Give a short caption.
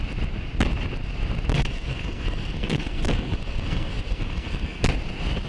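Steam-hauled train running at speed, heard from an open window just behind the locomotive's tender: a clatter of sharp, irregular beats over a steady high squeal, with wind on the microphone.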